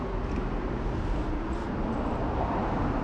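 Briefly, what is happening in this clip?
Outdoor ambience of passing road traffic.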